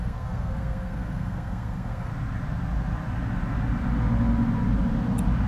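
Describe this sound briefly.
Steady low background rumble with a faint hum, holding even throughout.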